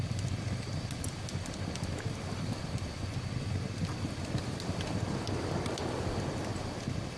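Small wood campfire crackling quietly, with scattered sharp pops at irregular moments over a faint hiss.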